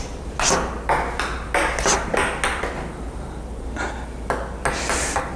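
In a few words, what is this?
toy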